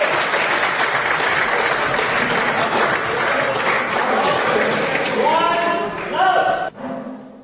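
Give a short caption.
Table tennis rally: the ball clicks sharply off the bats and table in quick succession.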